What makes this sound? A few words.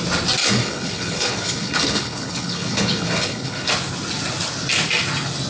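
pan and tongs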